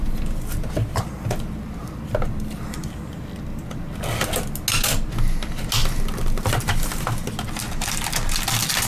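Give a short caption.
Hands unpacking a trading-card box: plastic wrapper crinkling and tearing in short bursts, with small clicks and taps of cards and cardboard.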